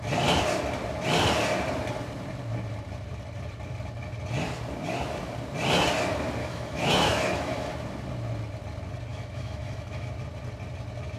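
Stationary 1972 Dodge Dart Swinger's 360 V8 with a Mopar Performance 284/484 cam, exhausting through stock manifolds into 2.5-inch pipes dumped ahead of 40-series Flowmaster mufflers, blipped up in short revs about five times and dropping back to idle between them and afterwards.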